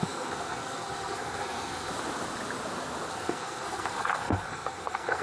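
Kayak paddling on a river: a steady hiss of water and air, then from about four seconds in a handful of sharp knocks and splashes from the paddle, one much louder than the rest.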